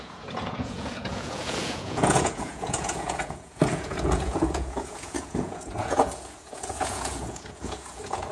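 Scuffling and handling noise as a person shifts about under a pickup truck: clothing rubbing and scraping on the floor, with scattered light knocks and clicks as the camera is moved around.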